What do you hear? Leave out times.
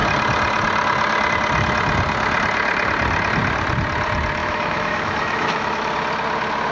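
Nuffield tractor engine running steadily at low revs.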